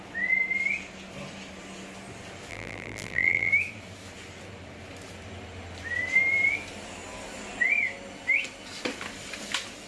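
Short, rising whistled notes around 2 kHz, three about three seconds apart and then two quicker, shorter ones, over a low steady hum. A couple of sharp knocks near the end.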